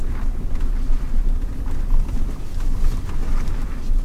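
Vehicle driving slowly over a rough gravel dirt track: a steady low rumble of engine and tyres, with faint scattered ticks of stones under the wheels.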